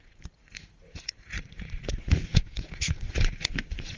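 Irregular scratching, rubbing and clicking handling noise from fingers fumbling at a helmet-mounted action camera, sparse at first and busier from about one and a half seconds in.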